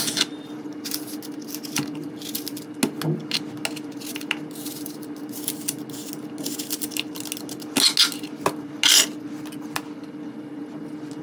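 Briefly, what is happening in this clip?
Kitchen knife cutting an apple on a plastic cutting board.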